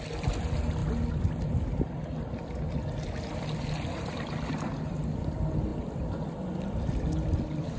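Steady low rumble of wind and water at the shoreline, with a faint steady hum underneath.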